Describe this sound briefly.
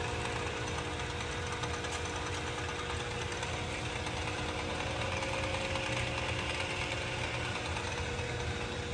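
Steady hum of running machine-shop machinery.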